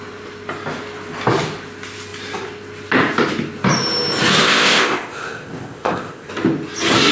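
Cordless drill-driver driving screws into the wooden slats of a flat-pack table frame, in short runs, with knocks and clicks of handling the parts between them.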